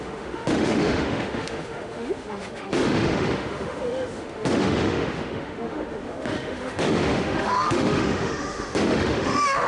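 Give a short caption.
Fireworks display.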